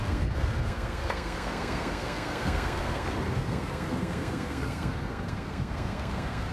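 Strong wind buffeting the microphone over the rush and splash of waves along a sailing yacht's hull in rough seas. The noise is loud and gusty throughout.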